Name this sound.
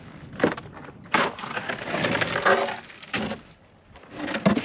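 wooden panel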